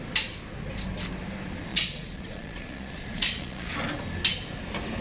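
Sharp metallic clinks, four of them spaced roughly a second apart, from hand tools striking or handling metal engine parts during engine installation work, over a steady low background hum.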